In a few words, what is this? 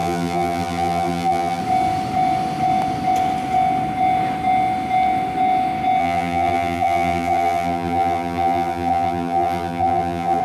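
level crossing bell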